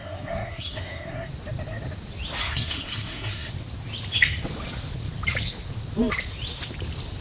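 Newborn macaque crying: short, steady-pitched whimpers near the start and end, and sharp, shrill squeals in the middle, the loudest about four and a half seconds in.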